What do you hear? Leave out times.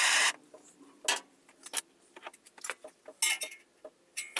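Handheld gas torch burning with a steady hiss as it heats the sheet-steel panel between the pressed channels, to pre-stretch the metal before hammer forming.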